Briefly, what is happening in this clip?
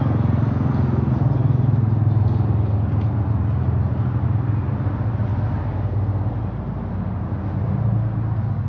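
Steady low rumble of a car driving, road and tyre noise with no speech.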